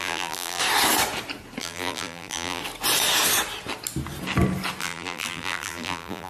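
Wooden chopsticks clicking and scraping against a ceramic rice bowl as food is shoveled into the mouth, with close-up eating noises. The sound comes in short scrapes and clicks.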